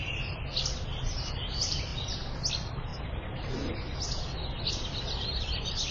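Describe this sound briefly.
Daytime outdoor ambience of small birds chirping and twittering in quick, overlapping calls, over a faint steady low rumble.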